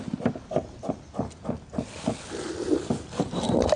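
Fresh coriander, mint and green chillies rustling as handfuls are scooped off a metal plate into a stone mortar, then a stone pestle starting to crush them, with a few sharp strokes near the end.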